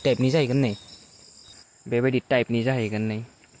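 A man talking, pausing for about a second partway through, with a thin steady high-pitched tone underneath.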